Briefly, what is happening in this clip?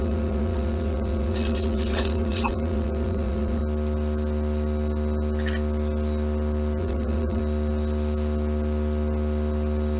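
Steady low electrical hum with a few faint rustles and taps of paper being handled as a green paper strip is wrapped around a bamboo skewer.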